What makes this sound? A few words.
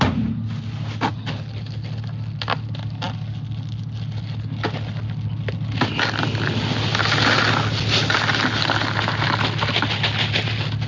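plastic bag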